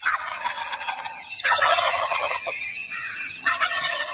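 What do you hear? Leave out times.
Domestic turkeys gobbling.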